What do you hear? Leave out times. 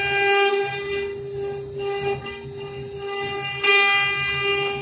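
Four-spindle 1325 CNC wood router carving a wooden panel: the spindles give a steady high whine, with two surges of hissing cutting noise as the bits bite into the wood.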